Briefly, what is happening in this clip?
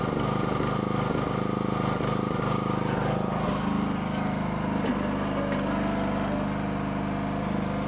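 Small gasoline engine of a towable mini backhoe running steadily as the operator works the hydraulic digging arm.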